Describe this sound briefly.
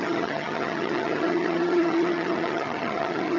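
Steady mechanical drone of a fishing vessel's machinery.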